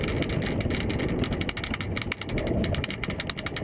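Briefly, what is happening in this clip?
Iceboat runners rumbling and drumming over lake ice, a loud continuous rough noise.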